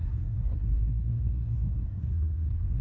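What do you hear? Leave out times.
A tow truck driving with a vehicle in tow: a loud, steady low engine and road rumble.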